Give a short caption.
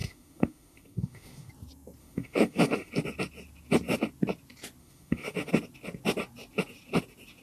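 Pentel PG5 mechanical pencil writing cursive on lined paper.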